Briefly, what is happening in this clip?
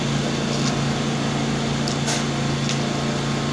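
Small toy car pushed and knocked about on a rough wooden board, giving scattered short clicks and scrapes, over a steady low hum.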